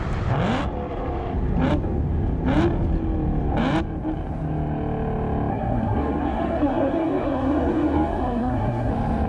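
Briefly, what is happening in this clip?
Hennessey HPE850 Chevrolet Camaro ZL1 1LE's supercharged 6.2-litre V8 under hard acceleration, its note rising in pitch through several gears with a break at each upshift.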